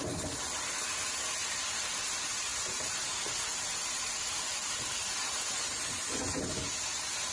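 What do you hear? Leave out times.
Boneless chicken pieces sizzling steadily in hot desi ghee in a nonstick pan, stirred with a wooden spatula.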